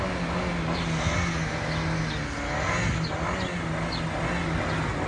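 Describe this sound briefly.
1S toothpick FPV drone with Happymodel 1102 19000KV brushless motors and Gemfan 65 mm props buzzing in flight, its pitch wavering up and down as the throttle changes.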